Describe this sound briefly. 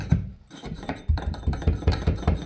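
Carpet bolster jabbed rapidly along the edge of a glued-down sisal carpet, tucking it in against the skirting board.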